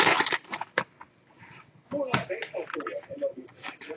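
Foil trading-card pack wrapper crinkling as it is torn open, loudest in the first half-second, followed by a couple of sharp clicks as the cards are pulled out.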